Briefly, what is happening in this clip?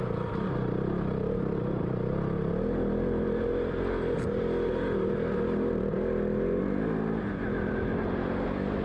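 KTM RC 200's single-cylinder four-stroke engine running under way, its pitch rising and falling with the throttle.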